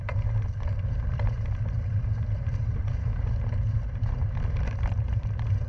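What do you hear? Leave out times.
Loud, steady wind rumble on the microphone of a camera riding on a gravel bike moving fast, with a fainter hiss of tyres over rough pavement and small scattered clicks.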